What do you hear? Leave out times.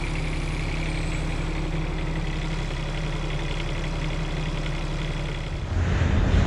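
Bobcat E10 mini excavator's diesel engine running steadily at a constant speed.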